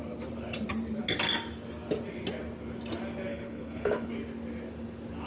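Metal spoon knocking and scraping against a metal cooking pot while rice is spread in it: a scatter of sharp clinks, over a steady low hum.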